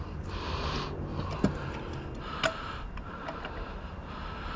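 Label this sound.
breathing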